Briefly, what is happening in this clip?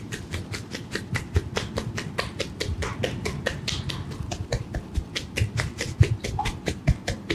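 Rapid percussive hand tapping on a man's head during an Indian head massage.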